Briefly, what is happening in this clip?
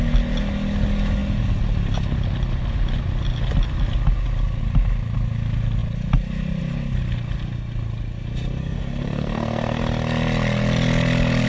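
Motorcycle engine running under way, heard from the bike with wind rush, its pitch slowly rising and falling as the throttle opens and closes.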